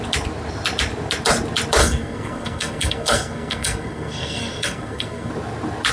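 Computer keyboard typing: irregular sharp keystroke clicks, about three a second, thinning out to a few scattered clicks in the last couple of seconds.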